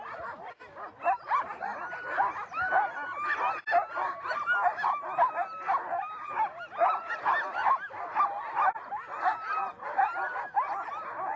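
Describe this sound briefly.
A team of Alaskan huskies in harness yipping, barking and whining all at once in a continuous, overlapping clamor.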